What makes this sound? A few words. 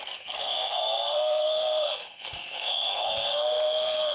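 toy buffalo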